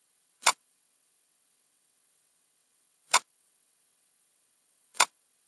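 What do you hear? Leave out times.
Computer mouse button clicks: about fourteen single sharp clicks at uneven intervals.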